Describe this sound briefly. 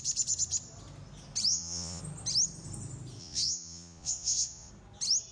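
Purple sunbird calling.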